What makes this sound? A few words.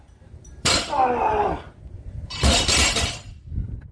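barbell drop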